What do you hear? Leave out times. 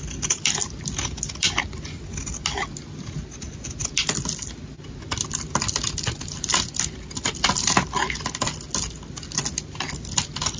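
A snap-off utility knife blade cutting and shaving a bar of Caress charcoal and rosehip oil soap, giving quiet, irregular runs of sharp crackles and scrapes as chips break off the bar.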